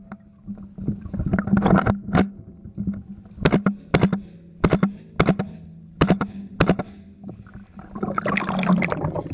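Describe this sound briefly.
Water sloshing and gurgling around a GoPro mounted on a submerged AR-15, with a faint steady hum.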